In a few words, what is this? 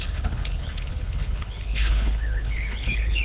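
stirring pot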